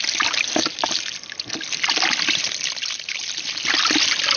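Water splashing and trickling in a plastic bucket holding live fish, in uneven bursts of small splashes.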